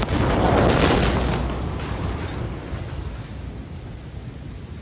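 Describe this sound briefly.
Blast wave of a huge ammonium-nitrate warehouse explosion reaching the building.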